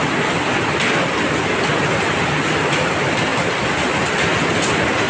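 Heavy rain pouring onto paving covered in standing water: a loud, steady hiss of drops splashing.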